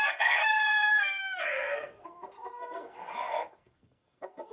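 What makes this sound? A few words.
rooster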